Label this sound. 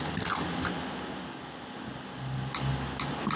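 computer keyboard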